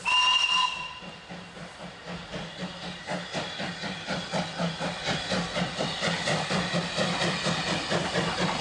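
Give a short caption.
Unrebuilt Bulleid Battle of Britain class steam locomotive standing with steam hissing steadily.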